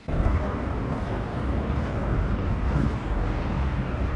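A brief near silence, then, under half a second in, steady outdoor street noise starts: a low rumble of wind on the microphone mixed with traffic.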